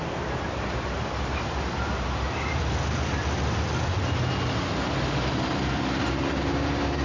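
City traffic ambience: a steady rumble of road traffic that grows a little louder, with an engine hum joining in over the last few seconds, then cutting off suddenly.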